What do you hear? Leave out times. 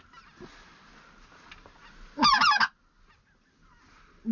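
A goose call blown hard in the blind.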